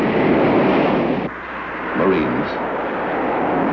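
Jet aircraft taking off: a loud, rushing engine noise that drops off sharply about one and a half seconds in, then builds again.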